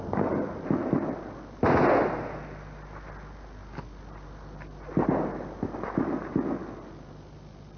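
Gunfire: irregular shots, each trailing off in an echo, the loudest about one and a half seconds in and another group of shots around five to six seconds in.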